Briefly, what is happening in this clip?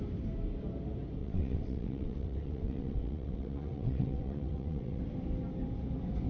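Alstom MOVIA R151 metro train heard from inside the car: steady wheel-on-rail running noise.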